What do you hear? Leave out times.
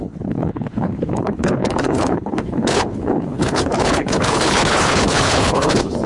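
Wind buffeting the microphone.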